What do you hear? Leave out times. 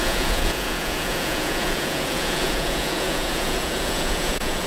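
Airbus EC135 T2+ helicopter on the ground during start-up: its twin Turbomeca Arrius turboshafts whine steadily over the rush of the main rotor and Fenestron as the rotor runs up to speed.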